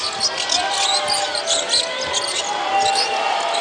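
Live basketball game sound: the ball dribbling and sneakers squeaking on the hardwood court over steady crowd noise.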